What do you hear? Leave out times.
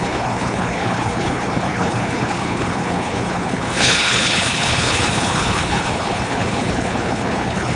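GE Arrow III electric multiple-unit train pulling away and picking up speed, its traction motors whining in a slowly rising pitch over the rumble of the cars.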